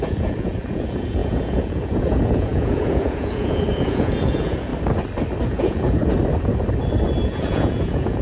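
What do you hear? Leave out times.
Passenger train coaches running along the track, heard from an open doorway: a steady low rumble of wheels on rail with irregular clickety-clack from the rail joints.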